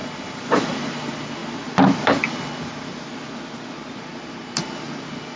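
A few sharp knocks and clicks from handling the saw and work gear: a single one, then a loud pair close together, then one more. The chainsaw engine is not running.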